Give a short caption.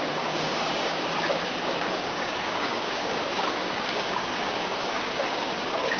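Steady trickle and splash of water circulating through fish-tank filters, with small scattered ticks.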